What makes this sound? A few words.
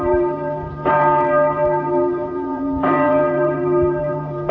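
church bell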